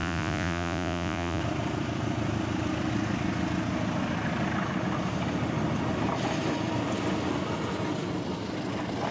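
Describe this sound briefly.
Passenger train running through a station without stopping, its coaches' wheels clattering over rail joints and points in a steady, dense rush.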